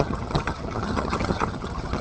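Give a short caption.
Mountain bike rolling along a dirt singletrack strewn with dry leaves and twigs: irregular clicks and rattles from the bike over the rough ground.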